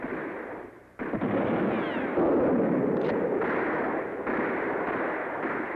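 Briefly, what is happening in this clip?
Battle din of massed musket fire and cannon fire, continuous and dense.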